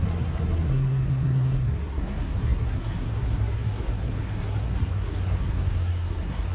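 Outboard engine running under way as it is throttled back, its low drone dropping in pitch in two steps as revs fall from about 4,100 to 2,600 rpm. A steady rush of wind and water runs underneath.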